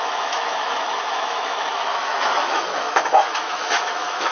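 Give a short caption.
Steady hiss of a handheld gas-cartridge blowtorch flame.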